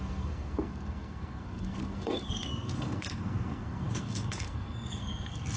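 Hand-handling noises as a peepal sapling is lifted and worked by its root ball: one sharp knock about two seconds in, the loudest sound, then a few lighter clicks and rattles.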